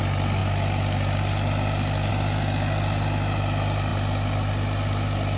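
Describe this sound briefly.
Farmtrac 60 tractor's three-cylinder diesel engine running steadily under load while pulling a tine cultivator through the soil. The engine note shifts slightly a few times.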